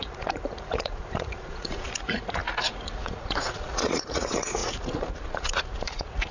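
Close-miked eating sounds: wet mouth smacks, sucking and chewing of soft, saucy food, made of many irregular sharp clicks.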